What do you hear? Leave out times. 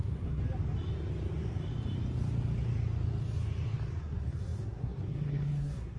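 Street traffic, mostly motorbikes, passing on a city road, with a steady low engine rumble.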